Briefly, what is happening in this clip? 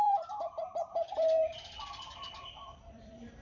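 Perkutut Bangkok (zebra dove) cooing: phrase after phrase of quick staccato coo notes that step down in pitch, with short pauses between the phrases.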